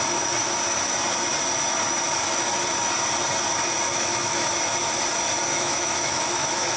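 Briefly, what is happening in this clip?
Steady, loud hiss of steam from the LMS Royal Scot class steam locomotive.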